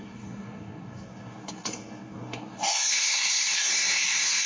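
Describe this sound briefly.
Espresso machine steam wand frothing milk in a stainless steel pitcher. After a few small handling clicks.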